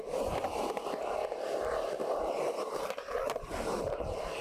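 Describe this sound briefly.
Skateboard rolling steadily with a constant wheel roar, broken by a few short sharp knocks.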